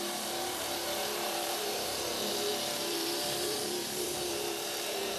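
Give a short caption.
Handheld surface conditioning tool (SCT) running steadily with its drum sanding paint off car body sheet metal: a motor hum under a dense, high abrasive hiss.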